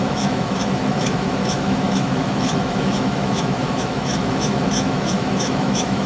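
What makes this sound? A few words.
palette knife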